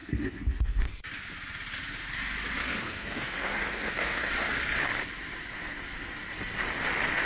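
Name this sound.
handling noise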